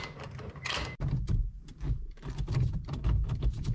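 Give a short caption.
Honda Civic Si EP3 manual gear shift being run through the gears on freshly fitted solid-mount shifter bushings. First come a few sharp clacks from the shift linkage on top of the transmission.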